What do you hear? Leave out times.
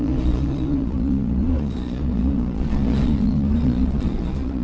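Diesel engine and drivetrain of a single-deck bus heard from inside the saloon while it drives, a steady low rumble with a pitched whine that shifts up and down in pitch several times as the bus changes speed.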